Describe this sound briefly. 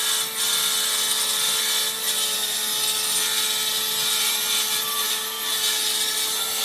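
Woodworking power saw running with a steady hum and cutting hardwood, the cutting noise swelling and easing as boards are fed.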